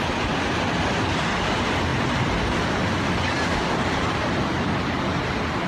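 Steady rush of wind and distant surf breaking on the beach. A bird calls faintly once, about halfway through.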